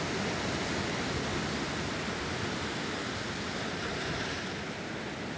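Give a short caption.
Large ocean waves breaking on the shore.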